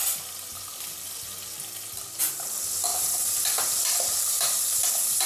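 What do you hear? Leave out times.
Shallots and cumin seeds frying in sesame oil in an aluminium pressure cooker.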